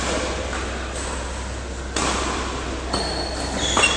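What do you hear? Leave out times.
Badminton rackets hitting a shuttlecock in a rally.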